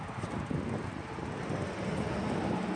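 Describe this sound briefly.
Heavy truck driving past on a road.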